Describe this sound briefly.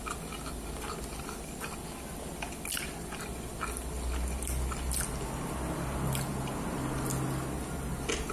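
Close-miked chewing with the mouth closed, with scattered light clicks of a metal fork against a glass plate.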